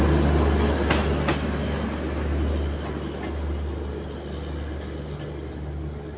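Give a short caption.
Silk City Express passenger coaches rolling past on the rails.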